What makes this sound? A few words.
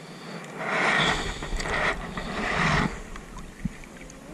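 water splashing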